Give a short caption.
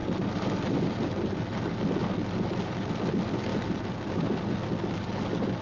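Heavy hurricane rain pouring down in a steady rushing hiss, with many small patters.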